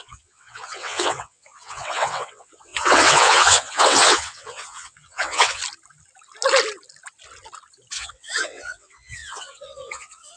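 Pond water sloshing and splashing in irregular bursts as a person wades through knee-deep water, loudest about two and a half to three and a half seconds in.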